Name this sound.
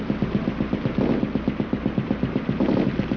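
machine gun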